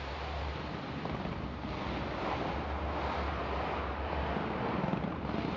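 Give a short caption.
A dense fireworks barrage going off overhead: a continuous rolling rumble of explosions and crackle.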